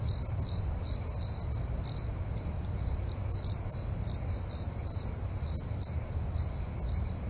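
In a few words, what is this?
cricket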